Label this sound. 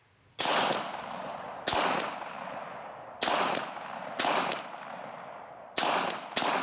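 pistol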